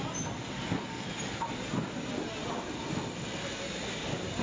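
BR Standard Class 4 2-6-4 tank engine 80104 moving slowly past along a station platform: a steady rumble of wheels and running gear on the rails, with occasional knocks and brief wheel squeals.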